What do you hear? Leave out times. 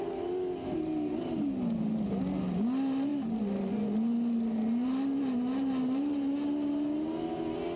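Dwarf race car's motorcycle-derived engine heard from on board at racing speed on a dirt oval.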